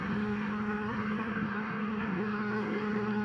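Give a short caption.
Hitachi Zaxis 200 hydraulic excavator's diesel engine running steadily under digging load, with a continuous hum.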